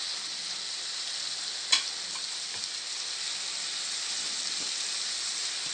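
Tomato-onion masala with a little water sizzling and bubbling steadily in a wok as chopped chayote pieces are stirred into it with a spatula. One sharp knock about one and a half seconds in.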